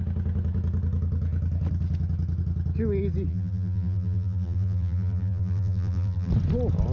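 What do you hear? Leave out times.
Can-Am Renegade XMR 1000R ATV's V-twin engine running at a steady low speed, holding one even pitch while the quad crawls along the trail.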